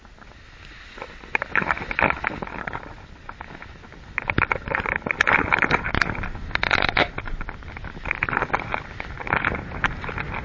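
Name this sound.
skis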